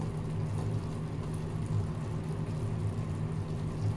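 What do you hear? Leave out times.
A pot of taro leaves in coconut milk simmering steadily, bubbling over a constant low hum. A wooden spatula stirs the leaves, with a few light clicks.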